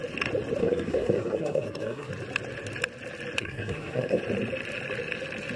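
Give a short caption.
Air bubbling out of diving helmets, heard underwater.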